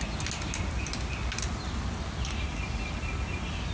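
A cat eating from a dish: a few faint crunching clicks in the first couple of seconds, over a steady low outdoor rumble, with faint high chirps in the second half.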